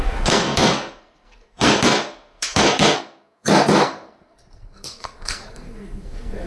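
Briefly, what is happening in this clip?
Pistol shots from a Grand Power X-Caliber fired during a USPSA stage.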